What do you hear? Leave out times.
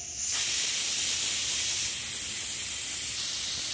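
Aluminium stovetop pressure cooker whistling.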